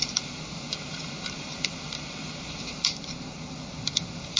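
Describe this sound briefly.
Small sharp clicks and ticks of a metal screwdriver tip prying at a tiny snap-on antenna cable connector on a phone's circuit board.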